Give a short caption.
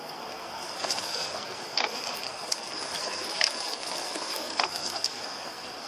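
Choppy river water splashing and lapping against the hull of an open canoe, with louder splashes now and then.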